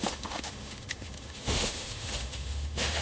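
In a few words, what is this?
plastic bag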